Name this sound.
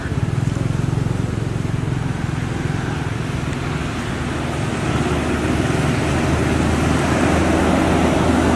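car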